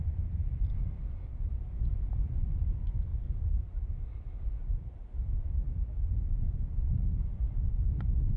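Wind buffeting the microphone with a steady low rumble. A single faint click about eight seconds in is the club striking the ball on a short chip shot.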